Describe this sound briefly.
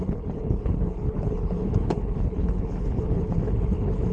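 Wind rumbling over the microphone of a handlebar-mounted action camera on a road bike at about 25 mph, with road and tyre noise under it. It is steady, with no clear breaks.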